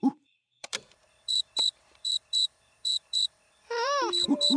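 A recording of a cricket chirping, played back on a handheld recorder: a click about a second in, then short, high chirps in pairs, roughly one pair every second. Near the end a short, gliding voice joins in over the chirps.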